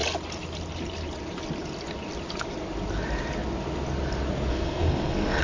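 Fresh water poured from a plastic jug into a coffee machine's water tank: one continuous pour that grows gradually louder as the tank fills to nearly full.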